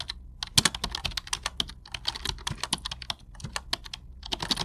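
Typing on a computer keyboard: quick, irregular key clicks in short runs with brief pauses between them.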